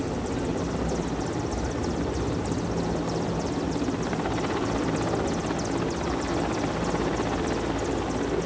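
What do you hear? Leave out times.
Mil Mi-17-type military helicopter hovering, its main and tail rotors and twin turbine engines running with a loud, steady drone.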